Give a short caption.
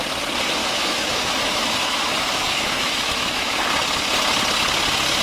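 Diesel-driven Musmax wood chipper running under load, chipping brush and branches: a loud, continuous grinding of engine and cutting.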